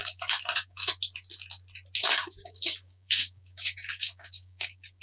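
Foil Pokémon booster pack wrapper being torn open and crinkled by hand, in short irregular bursts of ripping and crackling, loudest a little under two and a half seconds in.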